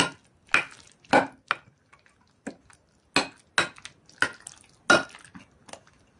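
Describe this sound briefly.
Metal spoon clinking against a glass bowl while stirring a thick salad of corn, chopped egg and cheese in mayonnaise.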